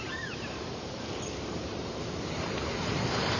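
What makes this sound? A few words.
water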